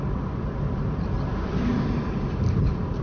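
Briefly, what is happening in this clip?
Car driving along a city road: a steady low rumble of engine and tyre noise, with a faint steady tone above it and a few light clicks.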